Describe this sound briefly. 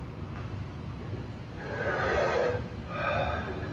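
A man breathing hard from exertion.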